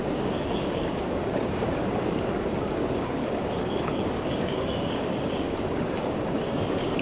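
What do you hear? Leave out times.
Shallow river flowing steadily over and around rocks, a continuous rush of water.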